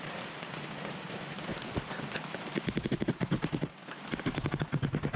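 Rapid light hammer taps driving roofing nails through an ONDURA corrugated bitumen ridge cap, in two quick runs of about a second each in the second half. Under them a steady hiss of rain.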